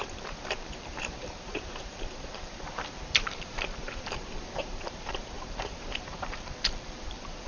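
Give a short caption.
Close-miked chewing of a mouthful of spicy stir-fried Korean pork (jeyuk bokkeum).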